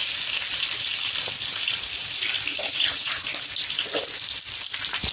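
Curry leaves and ginger strips sizzling in hot oil in a kadai for a tempering (tadka): a steady hiss with small crackles, and a few sharper pops near the end.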